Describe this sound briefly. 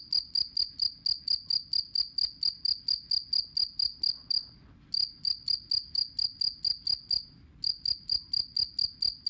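Male two-spotted field cricket (jangkrik kalung, Gryllus bimaculatus) calling, its wings raised to sing.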